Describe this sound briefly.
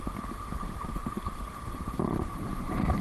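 Steady faint rush of stream water spilling over a low weir.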